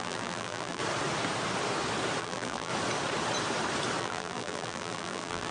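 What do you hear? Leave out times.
Mountain stream running steadily over rocks, an even rushing water noise.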